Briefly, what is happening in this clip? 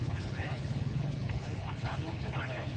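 Several people talking over a steady low drone of street traffic.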